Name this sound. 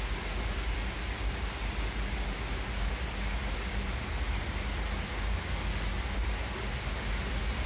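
rain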